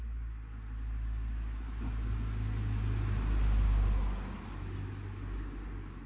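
A passing road vehicle: a low rumble that swells to its loudest about three and a half seconds in, then fades. Over it come a few faint crisp clicks of a Hermann's tortoise biting into strawberry.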